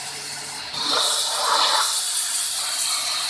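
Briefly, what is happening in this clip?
Bosch 140-bar pressure washer running at its maximum pressure setting.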